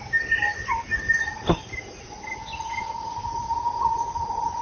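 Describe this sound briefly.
Outdoor forest ambience.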